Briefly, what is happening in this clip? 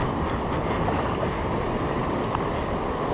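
Steady wash of the sea mixed with wind buffeting the microphone, a continuous rushing noise without any distinct events.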